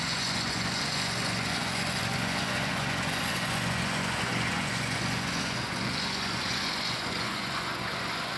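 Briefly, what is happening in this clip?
Ride-on power trowel's engine running steadily at a constant pitch while its rotating blades float and smooth a fresh concrete slab.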